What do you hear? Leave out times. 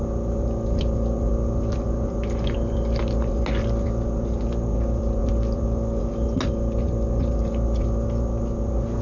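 Stainless ladle pressing chopped onions and chili peppers down into brine in a glass dish: a few sharp, sparse clicks and taps of metal against glass and vegetables, over a faint steady hum.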